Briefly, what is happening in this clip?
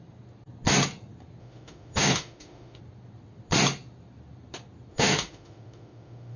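KWC Beretta M92 (92A1) CO2 gas-blowback airsoft pistol firing single shots.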